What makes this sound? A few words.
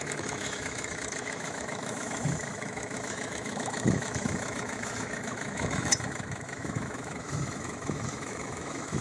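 outboard motor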